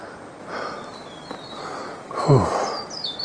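A hiker's heavy breathing after a steep uphill climb: soft puffs of breath, then a falling "ooh" about two and a half seconds in. A bird's thin whistled notes sound faintly near the end.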